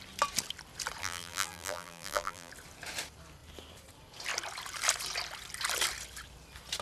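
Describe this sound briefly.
Hands washing green vegetable stalks in water in a stainless steel basin.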